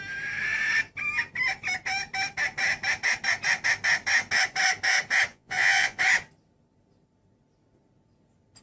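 Female red junglefowl calling: a drawn-out note, then a fast run of clucks about four a second, closing with a longer cackle about six seconds in. It is a hen's call of the kind used as a lure to draw in junglefowl cocks.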